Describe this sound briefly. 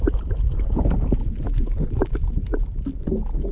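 Small boat underway.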